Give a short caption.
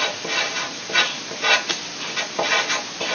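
Pencil writing on paper: faint, short scratching strokes in quick, irregular succession.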